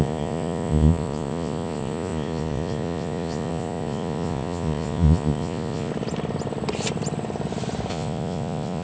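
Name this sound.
wind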